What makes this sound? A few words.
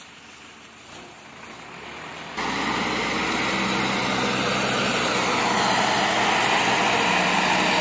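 tractor engine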